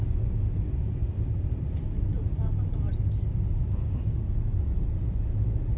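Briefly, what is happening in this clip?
Steady low rumble of a car's engine and tyres heard from inside the cabin while driving along city streets.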